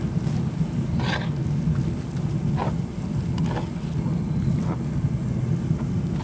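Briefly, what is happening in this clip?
Wooden spatulas scraping, chopping and clicking against a large cast-iron cauldron-lid griddle as rice is stir-fried in leftover pork-bone stew, with a frying sizzle, over a steady low rumble.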